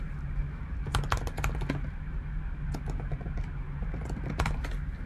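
Typing on a computer keyboard: a quick run of keystrokes about a second in, then a few scattered key presses, over a steady low hum.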